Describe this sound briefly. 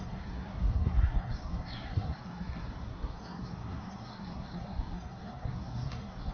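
Small woodland birds chirping with many short, high calls, some falling in pitch, all the way through. Under them runs a louder, uneven low rumble that swells and fades.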